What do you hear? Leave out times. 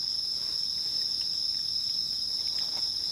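Insects chirring steadily in one unbroken high-pitched drone, with faint scattered clicks and rustles.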